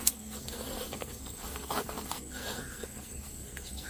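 Handling of a white mesh fruit bag being fitted over a jackfruit, soft rustling with a sharp click about a quarter second in. Behind it a steady high insect drone and short chirps repeating every second and a half or so.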